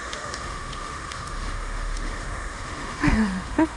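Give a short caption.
Water running steadily from a public drinking fountain as someone drinks from it.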